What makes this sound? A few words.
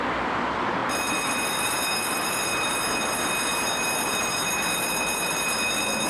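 crossing bell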